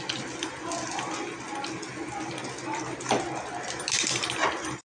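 Pizza-cutter wheel rolling and crunching through a crisp paratha and scraping a ceramic plate, a scatter of faint clicks and scrapes with a louder burst of clicking about four seconds in, over a faint steady hum. The sound cuts off abruptly just before the end.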